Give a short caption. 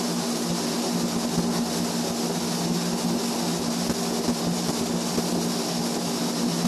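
Flux-cored arc welding overhead: the arc crackling and hissing steadily, with occasional sharp pops of spatter, over a steady low hum.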